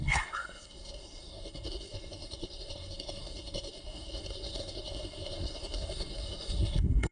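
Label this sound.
animal call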